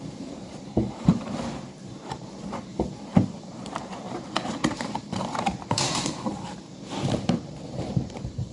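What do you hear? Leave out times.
Paperboard boxes being folded and handled by hand: rustling, creasing and light taps of card on the table in irregular bursts.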